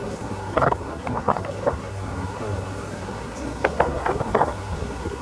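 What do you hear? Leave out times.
Boat motor droning steadily under wind buffeting the microphone.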